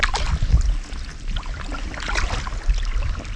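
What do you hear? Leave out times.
Sea kayak paddling on calm sea water: the paddle blades dip and pull with repeated light splashes and drips, and water trickles along the hull.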